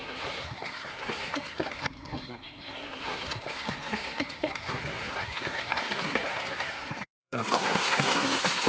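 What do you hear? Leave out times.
Water splashing in a swimming pool: irregular splashes and slaps of water.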